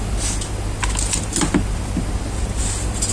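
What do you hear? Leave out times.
Soft, scattered clicks and taps of small paper flowers and thin wooden fence pieces being handled and pressed together on a cutting mat, with the hot glue gun set down on the mat. A faint steady low hum runs underneath.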